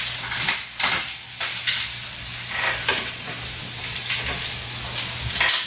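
Beef steak and sausages sizzling on a foil-lined grill pan, with short scrapes and clicks as metal tongs turn and shift the meat on the foil. A faint steady low hum runs underneath.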